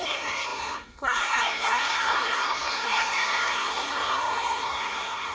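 A class of young children shouting together in unison. Their voices break off briefly about a second in, then carry on in one long drawn-out shout.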